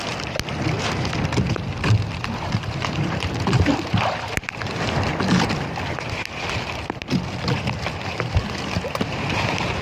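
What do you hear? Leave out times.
Sea water lapping and dripping against a small outrigger boat's hull and bamboo outrigger, with many scattered sharp clicks and knocks.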